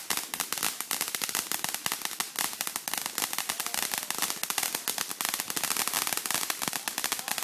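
TNT Tantrum ground fountain firework spraying sparks with a dense, continuous crackle of many sharp pops a second, holding an even level throughout.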